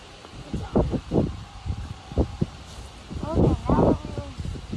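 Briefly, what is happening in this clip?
Low, uneven buffeting of wind on the microphone, with a man's brief, unintelligible vocal sounds a few times.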